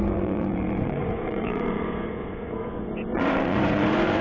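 V8 car engine running steadily at part throttle, then a little over three seconds in it opens up to full throttle: much louder, its pitch climbing as the car accelerates hard.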